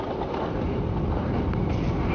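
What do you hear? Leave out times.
Hurricane wind and driving rain, a steady rushing noise with a low rumble of wind on the microphone. A few sharp knocks cut through it.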